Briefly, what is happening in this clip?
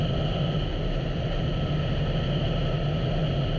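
2017 Honda Africa Twin's parallel-twin engine running at a steady cruise, under loud rushing wind noise on the microphone.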